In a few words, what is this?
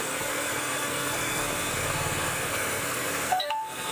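machine noise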